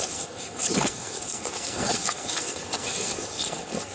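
A wooden-handled digging tool scraping and knocking into dry, crumbly sandy earth to break open a burrow. There are a few scattered scrapes and knocks, the sharpest about a second in, with soil trickling between them.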